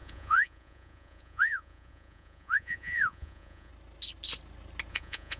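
A person whistling three short notes, the first rising and the next two rising and falling, followed near the end by a quick run of sharp clicks, over a low steady rumble.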